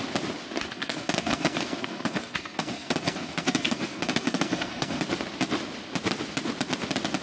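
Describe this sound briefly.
Aerial fireworks display.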